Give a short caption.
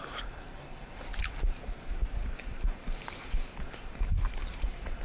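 Close-miked chewing and mouth sounds of a person eating a soft casserole, with a few scattered light clicks of a spoon in a plastic food container.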